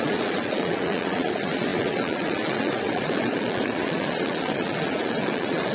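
River water flowing fast over rocks: a steady, even rush of water.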